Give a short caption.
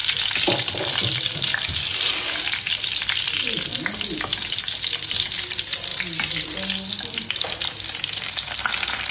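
Breadcrumb-coated bread slices shallow-frying in hot oil in a pan, a steady fine sizzle and crackle.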